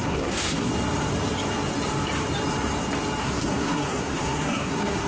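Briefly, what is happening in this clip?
Foundry melting furnace running with a steady rushing noise as molten metal pours from its spout into a ladle, with a few brief sharp bursts of noise.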